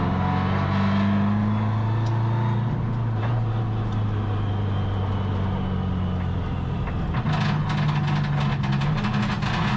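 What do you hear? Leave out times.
Subaru WRX STI rally car's turbocharged flat-four engine heard from inside the cabin, revving up and dropping in pitch at each gear change.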